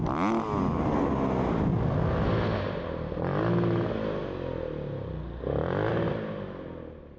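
Dirt bike engine revving hard, its pitch rising and falling as the throttle is worked, with sudden changes about three and five and a half seconds in. It fades out near the end.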